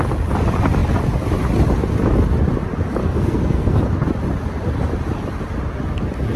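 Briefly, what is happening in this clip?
Heavy wind buffeting the microphone over a low rumble of road noise while travelling along a street.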